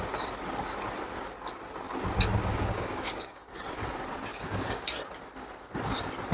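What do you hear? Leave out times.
Close-up mouth sounds of a person eating with his hands: chewing with short wet clicks and lip smacks.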